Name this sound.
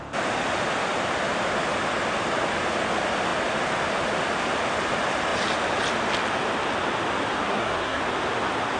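river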